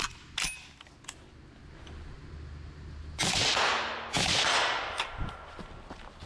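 FN SCAR 16S short-barrelled 5.56 rifle firing four shots: a quick pair less than half a second apart, then two louder shots about a second apart near the middle, each with a long echoing tail. Footsteps through dry leaves follow in the last couple of seconds.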